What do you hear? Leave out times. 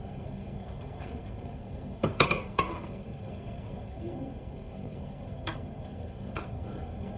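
Golden-fried boondi in hot oil sizzling steadily in a small stainless steel saucepan while a metal spoon stirs and scoops it out.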